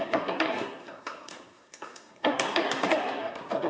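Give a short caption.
Hand tools knocking and clattering on metal while the gearbox mount is unbolted and removed.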